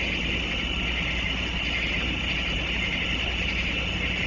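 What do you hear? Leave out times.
Steady background hum and hiss picked up by a security camera's microphone at night, starting abruptly a moment in, with no distinct events over it.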